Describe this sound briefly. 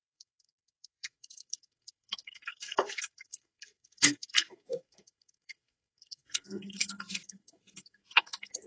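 An egg frying in hot oil in a wok.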